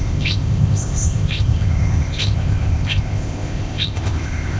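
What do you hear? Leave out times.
Yellow-vented bulbul chick begging for food at the nest.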